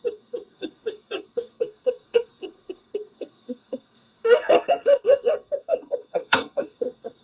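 Hearty laughter in rapid, rhythmic ha-ha pulses, about three or four a second, growing louder about four and a half seconds in.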